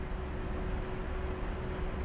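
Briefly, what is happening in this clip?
Yurikamome rubber-tyred automated guideway train running at speed, heard inside the front of the car.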